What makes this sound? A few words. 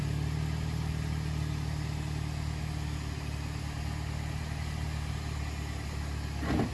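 car engine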